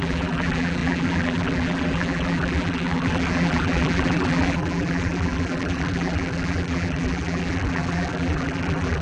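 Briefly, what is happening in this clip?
Steady in-flight noise of a light propeller aircraft, its engine and the rushing airflow picked up by a camera mounted on the aircraft. The level steps up and down a little several times.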